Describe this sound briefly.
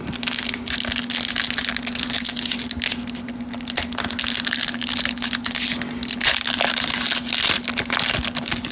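Foil wax-pack wrapper of a 1991 Studio baseball card pack crinkling and tearing as it is ripped open by hand, a dense irregular crackle.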